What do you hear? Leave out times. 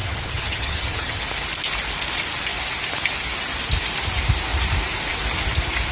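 Steady rain falling on tree leaves and soil, an even hiss with many separate drops ticking close by.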